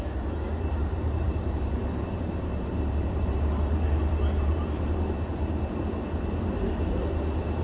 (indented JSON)
{
  "title": "Copenhagen main station, silence before travelling",
  "description": "There is a clear moment of deepest inner silence before stepping on a train, a moment of contemplation about what you leave behind and a moment of greatest curiosity of what you will find along the way.",
  "latitude": "55.67",
  "longitude": "12.57",
  "altitude": "7",
  "timezone": "Europe/Berlin"
}